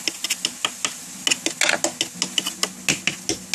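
Rapid, irregular small plastic clicks and taps, several a second: a toy doll's plastic base knocking against the floor and furniture of a plastic dollhouse as it is handled and moved along.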